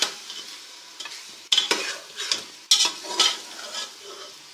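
Beef and spices frying in hot ghee in a pot, sizzling while a utensil stirs it, with several sharp scrapes against the pot about a second apart.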